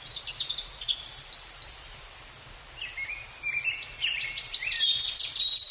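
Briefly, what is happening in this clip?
Songbirds singing in bursts of varied chirping phrases, broken by short pauses, with three fast high trills of rapidly repeated notes standing out as the loudest parts.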